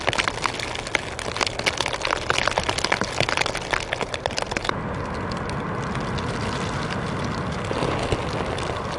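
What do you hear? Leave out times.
Outdoor ambience in falling snow: scattered light ticks and clicks over a faint hiss.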